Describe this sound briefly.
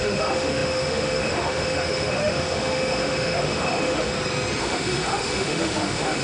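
Jet aircraft engines running on an airport tarmac: a steady whine with several high tones over a constant rush, with indistinct conversation underneath.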